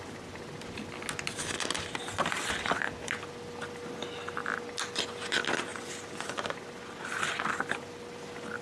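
Glossy booklet pages being handled and turned: scattered soft paper rustles and crinkles.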